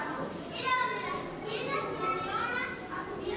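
Many children's voices talking and calling out at once in a large hall, overlapping with no pause.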